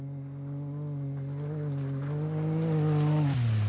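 Can-Am Maverick X3 side-by-side with its turbocharged three-cylinder engine, held at steady high revs as it approaches and passes close. A rush of tyre and dirt noise peaks as it slides by, and the revs drop sharply near the end as the driver lets off the throttle.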